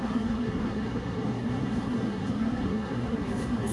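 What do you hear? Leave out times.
Steady hum of a kitchen appliance or fan.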